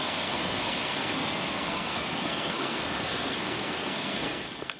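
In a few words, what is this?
waterfall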